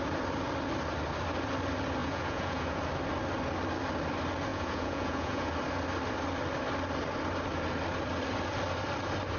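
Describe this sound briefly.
Caterpillar 6015B hydraulic mining excavator's diesel engine running steadily under heavy working load as it loads dump trucks: a loud, unbroken machine sound with no let-up.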